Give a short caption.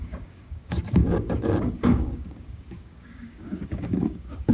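Hands moving a pair of patent-leather sneakers about on a cardboard shoebox: irregular scuffs, rubs and light knocks that come in several bunches.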